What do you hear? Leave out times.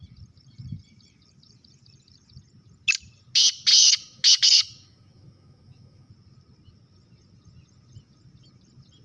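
A caged male black francolin calling.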